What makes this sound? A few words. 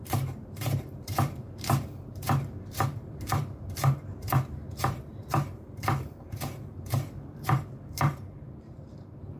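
knife chopping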